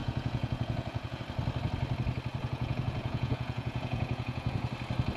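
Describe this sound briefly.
Kamco power tiller's 12 hp single-cylinder diesel engine running steadily while the tiller puddles wet paddy mud.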